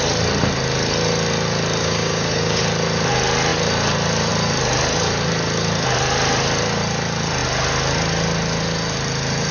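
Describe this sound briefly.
Small engine of a ride-on snow-plough cart running under load, its pitch stepping up and down as the cart pushes snow with its front blade.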